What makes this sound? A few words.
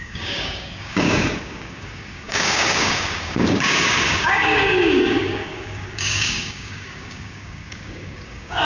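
badminton racket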